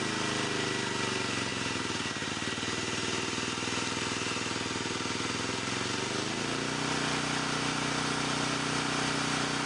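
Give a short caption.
Sportsman 4000LP propane generator's engine running at a constant hum.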